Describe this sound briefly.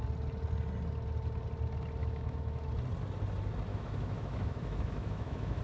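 Jabiru 170 light aircraft's four-cylinder engine and propeller running at low power while taxiing on a dirt airstrip, heard inside the cabin.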